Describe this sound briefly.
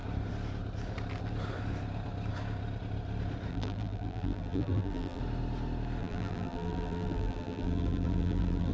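Motorcycle engine running at low revs while rolling slowly.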